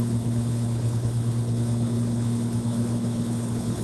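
Steady drone of a Cessna 340's twin piston engines and propellers in flight, heard inside the cockpit: a loud, unchanging low hum with a constant pitch.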